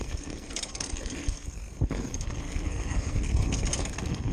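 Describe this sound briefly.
Mountain bike riding fast down a rough dirt and gravel trail: tyres rumbling over the ground, with many sharp knocks and rattles as the bike goes over rocks and bumps, and wind buffeting the body-mounted camera's microphone.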